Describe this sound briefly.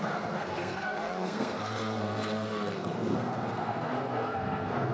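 Drift cars sliding through a corner, with engines revving up and down against a continuous tyre screech from the slide.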